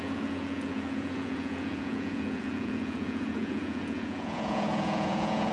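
Chevrolet Corvette Sting Ray (C2) coupe's V8 engine running at low speed with a steady low note. It grows louder about four seconds in.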